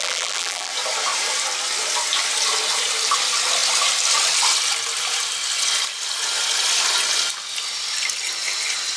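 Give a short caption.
2000 Crane Flormont toilet flushing.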